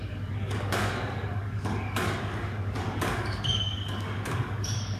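Squash rally: the ball knocking off rackets and the court walls about every half second, each knock ringing briefly in the court. Two short high squeaks, typical of court shoes on the wooden floor, come in the second half, over a steady low hum.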